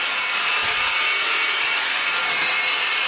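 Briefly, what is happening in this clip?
Reciprocating saw running continuously with a high motor whine as its blade cuts through a Christmas fir's trunk and branches.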